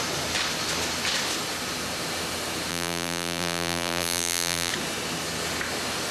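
Factory machinery running steadily, a continuous mechanical rush with a few faint clatters and a brief high ring about three and a half seconds in.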